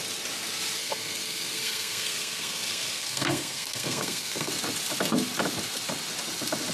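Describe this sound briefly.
Food sizzling steadily on an iron teppanyaki griddle.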